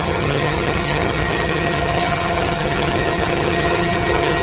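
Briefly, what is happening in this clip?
Industrial 4-axis CNC wood router running: its spindle gives a steady whine of several held tones over a low rumble. A few short gliding whines come and go as the axis drives swing and reposition the head.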